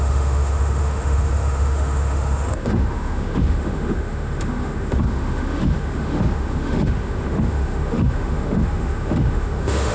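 The 1998 BMW 328is's straight-six idles with a steady low hum. About two and a half seconds in, the sound switches to inside the cabin, where the windshield washer and wipers run. The wiper blades make a series of short thumps, roughly every half second to second, over the idle, and these stop near the end.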